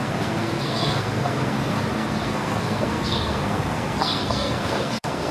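Outdoor ambience: short bird chirps repeated every second or so over a steady low background hum, with a brief dropout about five seconds in.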